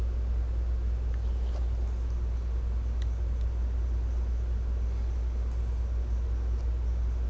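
A steady low rumble of background noise, with a few faint small clicks about one, one and a half and three seconds in.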